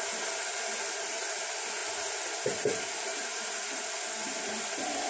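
Steady hiss from a pot of water boiling on a gas burner, with two quick knocks about two and a half seconds in as the bowl of chopped kale is tipped against the pot.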